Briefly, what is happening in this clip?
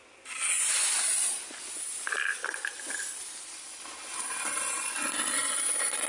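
Small silver-rain firework fountain burning, spraying sparks with a steady hiss and fine crackling.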